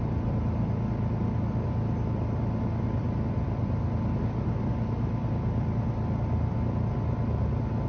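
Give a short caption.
Trane XR14 3-ton heat pump outdoor unit running in cooling mode: its Alliance scroll compressor humming and its condenser fan blowing steadily.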